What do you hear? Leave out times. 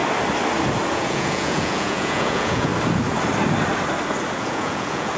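Loud, steady rushing noise with a gusty low rumble.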